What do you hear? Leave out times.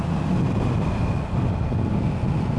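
Triumph Trident 660's inline three-cylinder engine running under way, with wind noise on the microphone.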